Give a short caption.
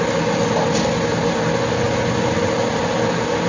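Steady mechanical hum of an electric cooktop's fan, with a pot of chicken broth boiling on it and a few light clicks along the way.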